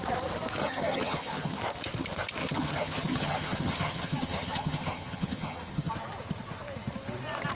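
Hoofbeats of a grey horse cantering on grass as it passes close by, loudest about one and a half to two and a half seconds in, then fading as the horse moves away.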